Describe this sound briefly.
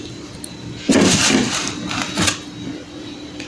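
Bench handling noise from a sharpened metal pipe being twisted by hand through a rubber gasket held in locking pliers on a wooden board: scattered light clicks.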